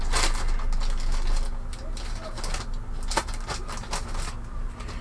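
Thin laser-cut MDF pieces clicking and rustling against each other and the table as a hand sets down a loose pile of them. About two seconds in the clatter thins out to a few light taps.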